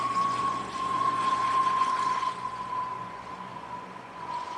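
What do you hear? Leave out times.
Piper PA-44 Seminole twin-engine piston plane landing.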